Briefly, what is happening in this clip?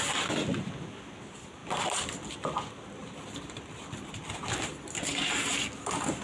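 Paper being handled on a tabletop: rustling and sliding as a sheet is brought out and laid down.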